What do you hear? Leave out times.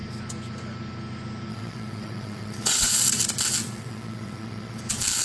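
MIG welder laying short tack beads.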